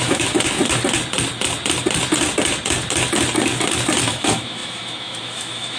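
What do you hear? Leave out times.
Wire whisk beating flour into a thick batter in a stainless steel bowl.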